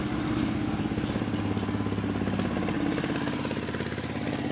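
Small river boat's engine running at a steady speed, with a fast, even pulsing beat.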